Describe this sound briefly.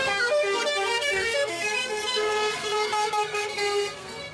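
Truck air horns sounding as a convoy of lorries drives by.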